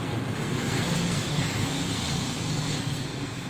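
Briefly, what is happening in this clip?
Dog growling.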